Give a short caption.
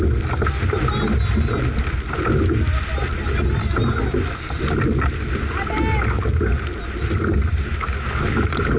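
Heavy wind buffeting the microphone over a coastal rowing boat under oars in choppy water.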